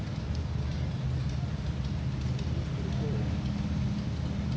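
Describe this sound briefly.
Republic Seabee amphibian's single pusher piston engine idling on the water with a steady low drone.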